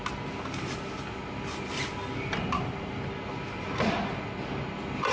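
Light taps and clicks of a scooter's front mudguard being handled and fitted around the front wheel and fork, with one sharp, louder knock near the end. A faint steady hum runs underneath.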